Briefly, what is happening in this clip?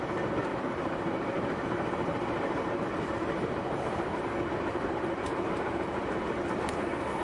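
E131 series electric multiple unit running at speed.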